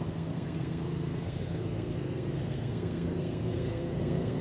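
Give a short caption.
Steady low hum of a running motor, unchanging throughout.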